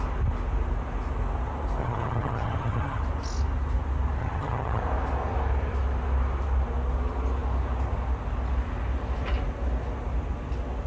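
Strong wind buffeting the microphone, a steady deep rumble, over a hum of distant city traffic. Two brief high chirps, one about three and a half seconds in and one near the end.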